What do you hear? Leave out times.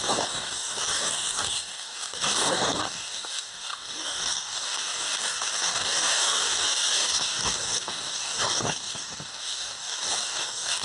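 Dry sugarcane leaves and stalks rustling and crackling as people push through a dense cane field, with a few louder cracks along the way.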